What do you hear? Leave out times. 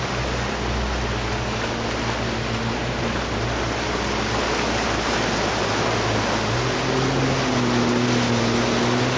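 Jet ski engine running over the rush of breaking waves and spray in rough water.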